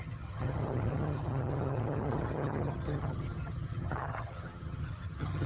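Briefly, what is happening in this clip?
Motorboat engine running steadily under way, a low drone with wind and rushing water over it.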